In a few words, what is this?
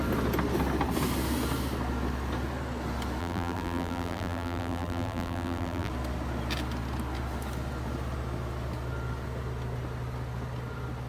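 diesel engine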